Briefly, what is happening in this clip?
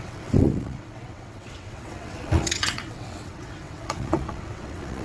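Hand screwdriver driving screws into a plastic TV back cover and the set being handled: scattered clicks and knocks over a steady low hum.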